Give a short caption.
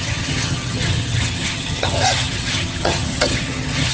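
Chunks of pork sizzling in curry paste in a wok while a spatula stirs and scrapes them, with frequent sharp taps of the spatula against the pan.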